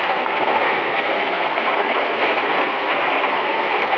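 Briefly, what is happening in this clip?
Small rocky stream running over a low cascade: a continuous, even rush and splash of running water.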